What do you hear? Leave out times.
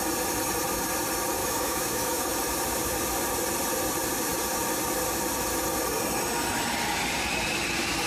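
Thermwood 5-axis CNC router running: a steady machine hum made of many tones.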